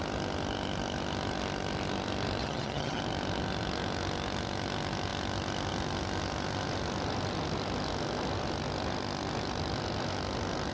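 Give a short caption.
Motorbike engines cruising at a steady speed, a steady engine note holding one pitch over road and wind noise.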